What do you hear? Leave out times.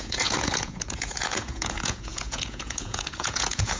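A foil trading-card pack wrapper (2018 Upper Deck Goodwin Champions) being crinkled and torn open by hand: irregular crackling and ripping in several bursts.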